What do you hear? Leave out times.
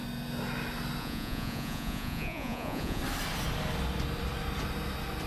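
A crowd shouting and cheering around a fistfight.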